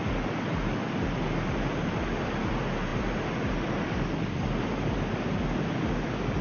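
Angle grinder with a thin cutting disc running steadily as it cuts through a plywood board.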